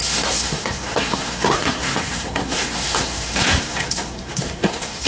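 A dog's claws clicking and scuffing irregularly on a tile floor as it moves around.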